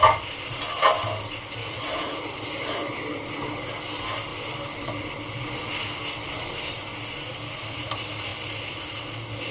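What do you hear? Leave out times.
Steady low background rumble of an airport apron.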